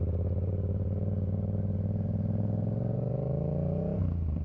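Yamaha MT-07's parallel-twin engine, fitted with an aftermarket M4 exhaust, running under throttle as the bike rides. Its pitch climbs steadily for a couple of seconds, then drops sharply about three and a half seconds in and settles lower.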